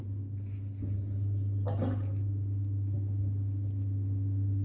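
A steady low hum that grows a little louder about half a second in. A sharp click comes near the start, and brief rustling and handling noise follows about one and a half seconds in.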